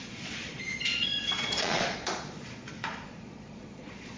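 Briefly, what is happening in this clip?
Kitchen items being handled on a counter.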